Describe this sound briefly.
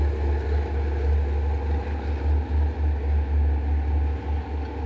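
Diesel engine of a Sri Lanka Railways Class S10 multiple unit's rear power car pulling away under power, with its engine note shifting and fading as the departing train recedes.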